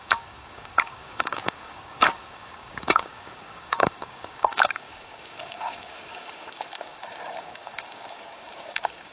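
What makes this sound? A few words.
clicks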